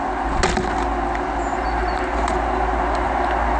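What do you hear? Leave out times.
Sharp clicks and taps of a great tit's feet and beak on a plastic bird feeder right by the microphone as it lands and picks at seeds: a pair of clicks, a single one.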